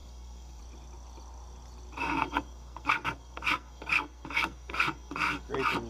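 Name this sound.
knife scraping wood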